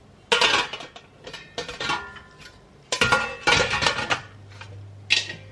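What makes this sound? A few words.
water tap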